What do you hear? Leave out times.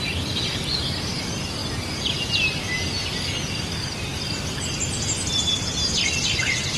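Morning nature ambience: birds chirping with scattered short, quick calls over a steady high-pitched background chorus and a low hiss.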